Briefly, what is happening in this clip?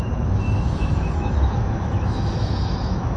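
Outdoor ambience: a steady low rumble with a few faint high chirps of insects or birds.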